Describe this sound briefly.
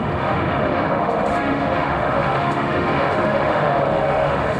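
NYPD police helicopter hovering overhead: a steady drone of rotor and turbine engine.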